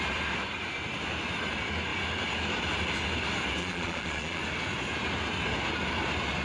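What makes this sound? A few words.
freight train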